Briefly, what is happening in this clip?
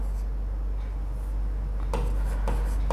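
Pen strokes scratching and tapping on a touchscreen writing board as a word is written out by hand, in a string of short irregular strokes over a steady low hum.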